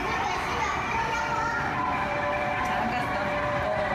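Indistinct chatter of several children's voices talking over one another.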